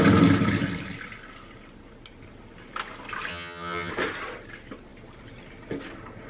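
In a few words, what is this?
sink water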